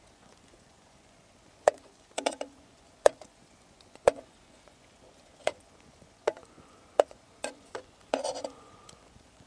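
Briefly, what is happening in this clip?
Metal spoon clinking and scraping against a metal pot while stirring pea-soup mix into water.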